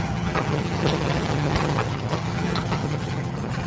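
1974 VW Super Beetle's air-cooled flat-four engine revving hard in first gear while the car spins out on dirt, the rear tyres scrabbling and throwing dirt with a gritty crackle over the steady engine note.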